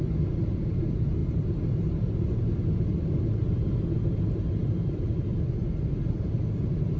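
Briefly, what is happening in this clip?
Steady low rumble of engine and airflow heard inside the cabin of a Boeing 777-300ER with GE90-115B engines, on descent.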